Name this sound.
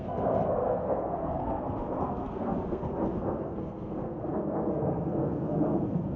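jet engine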